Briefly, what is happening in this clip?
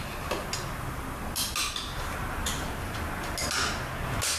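A tool and a steel snap ring clicking and clinking in a THM-125C transmission case as the ring is worked out of its groove: scattered, irregular sharp metallic clicks, a few of them louder later on.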